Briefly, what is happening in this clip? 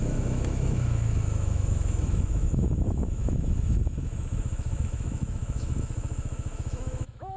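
Vehicle engine, like a motorcycle's, running steadily close by.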